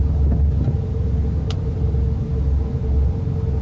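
Steady low rumble of a car's cabin, with a faint even hum over it and one light click about one and a half seconds in.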